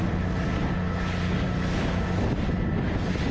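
Small motorboat running at speed: a steady engine hum under wind buffeting the microphone and water splashing off the hull.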